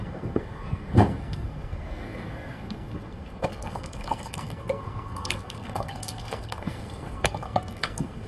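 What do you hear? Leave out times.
A red drink glugging from a glass bottle into drinking glasses, amid clinks of metal serving tongs on plates and glassware.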